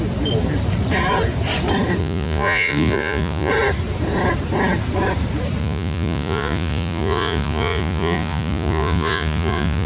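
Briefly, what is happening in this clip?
Macaques calling.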